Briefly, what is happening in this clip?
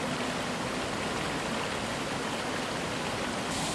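Small waterfalls and rapids rushing over rocks: a loud, steady wash of water.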